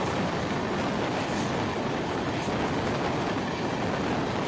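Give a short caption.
Two express trains passing each other at speed.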